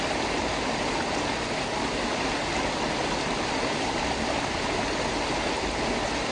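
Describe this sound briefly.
Running water: a steady, even rush with no breaks or changes.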